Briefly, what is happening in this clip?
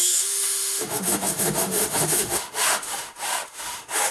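Handsaw rasping through a wooden part clamped in a vise, stroke after stroke, as it is trimmed down bit by bit to fit.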